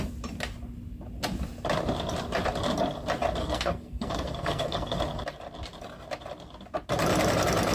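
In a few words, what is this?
sewing machine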